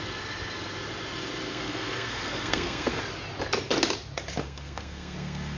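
Hard plastic clicks and knocks, a cluster a little after halfway, as a Roomba charging dock is handled and pushed into place against the robot vacuum, over a steady low hum.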